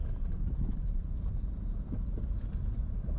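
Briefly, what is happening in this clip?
A car driving through city traffic: a steady low rumble of engine and road noise.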